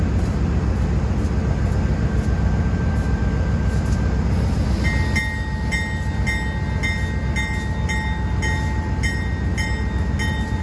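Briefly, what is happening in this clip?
Union Pacific diesel locomotive's multi-chime air horn sounding as it leads a freight train over a crossing.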